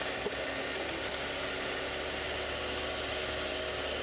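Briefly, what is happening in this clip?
CAT 312C hydraulic excavator's diesel engine running steadily under load, with a higher whine that comes and goes as the boom and bucket work. Wooden demolition debris scrapes and crunches.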